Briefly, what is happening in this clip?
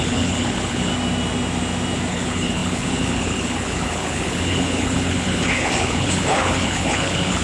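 Tracked demolition excavator running steadily, its diesel engine and hydraulics droning with a constant high whine, with a few sharp clanks and knocks along the way.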